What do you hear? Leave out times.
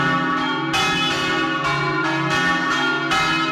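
Several large bronze church bells swinging under electric drive and ringing together in a festive doppio peal, heard close up in the belfry: a dense, continuous run of overlapping clapper strikes over the bells' sustained hum.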